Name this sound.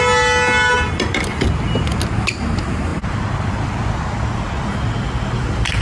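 car engine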